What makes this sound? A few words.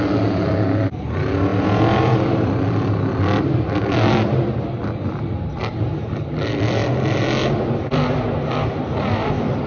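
monster truck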